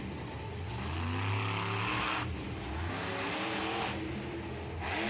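Monster truck's supercharged V8 revving hard in about three surges, its pitch climbing with each push of the throttle and dropping between them.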